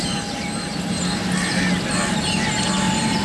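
WAP-7 electric locomotive approaching at the head of an express train: a steady low hum with a faint higher whine above it, both rising a little in pitch and slowly growing louder. Birds chirp now and then over it.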